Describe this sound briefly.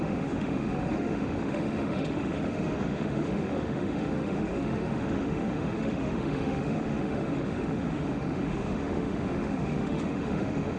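Steady cabin noise of an Airbus A320 accelerating down the runway for takeoff, its engines at takeoff thrust.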